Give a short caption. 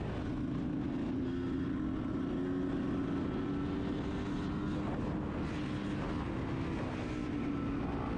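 Dirt bike engine running while riding, its pitch holding fairly steady with small rises and falls, with wind noise on the microphone.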